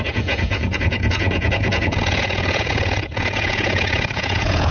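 Round rat-tail file rasping in quick back-and-forth strokes through a hole in an aluminum bracket, wallowing the hole out into an oval, with a brief break about three seconds in.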